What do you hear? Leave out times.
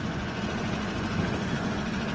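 Car engine and road noise heard from inside the cabin.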